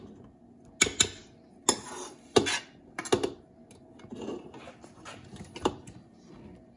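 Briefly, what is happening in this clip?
Metal serving spoon clinking and scraping against a skillet and the steel inner pot of an Instant Pot as ground chicken and rice is spooned from one to the other.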